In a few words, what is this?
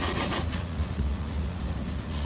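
scrub brush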